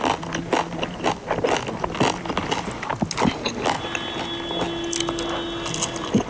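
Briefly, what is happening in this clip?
Close-miked eating sounds: a person biting and chewing pork and rice, heard as an irregular run of sharp clicks and smacks.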